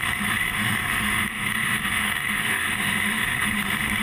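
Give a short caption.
Engine of a small winged dirt-track race car running steadily as it laps, recorded onboard from the cockpit.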